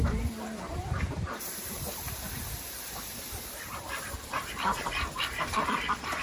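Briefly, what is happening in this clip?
Backyard poultry calling in scattered short clucks and squawks.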